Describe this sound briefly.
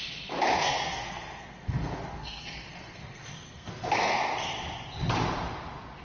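Squash rally.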